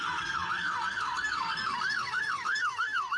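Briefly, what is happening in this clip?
Sirens of several fire engines on an emergency response, overlapping and switching between a fast yelp and slower wailing sweeps, with long rising and falling glides in between.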